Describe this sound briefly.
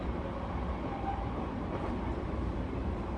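Running sound inside a JR E233-1000 series electric train car: a steady rumble of wheels on track under the whine of its Mitsubishi IGBT-VVVF inverter motors.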